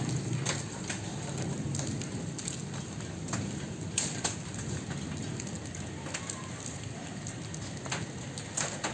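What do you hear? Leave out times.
Rain pelting a flooded concrete surface, with hailstones striking in scattered sharp clicks and knocks throughout.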